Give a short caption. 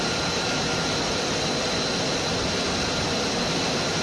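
Steady jet engine noise on a flight line, with a thin high whine over it.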